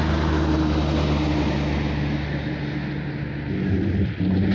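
An engine running steadily with a low, even hum that fades a little, then a few handling knocks and a sharp click near the end.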